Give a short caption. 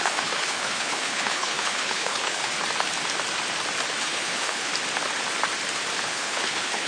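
Steady rain falling, with many single drops ticking through the even hiss.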